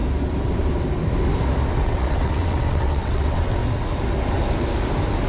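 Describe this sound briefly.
Wind and road noise from a bicycle ridden in the rain.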